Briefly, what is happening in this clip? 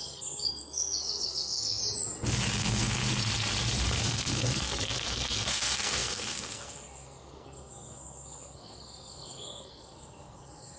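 Strips of wild mushroom frying in hot oil in a clay pan.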